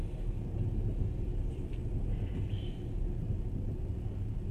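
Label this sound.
train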